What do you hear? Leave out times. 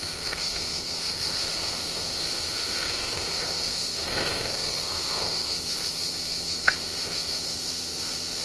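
Cicadas buzzing in a steady, unbroken high drone. Scattered short rustles and a few brief high chirps come and go over it.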